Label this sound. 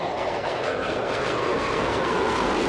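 jet aircraft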